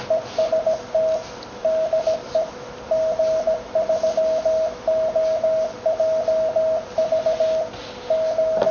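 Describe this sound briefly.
Morse code sidetone from an Icom IC-7300 transceiver sending a CW test call, 'TEST TEST DE G3OJV', from its memory keyer while transmitting.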